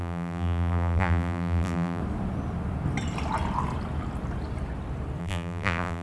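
Water poured from a steel jug into a steel tumbler, with a few sharp clicks of the metal vessels.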